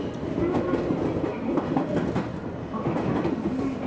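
JR Kyushu 813 series electric train running, heard from inside the front car: the wheels click and clatter over rail joints and points, over a steady running rumble with a wavering tone.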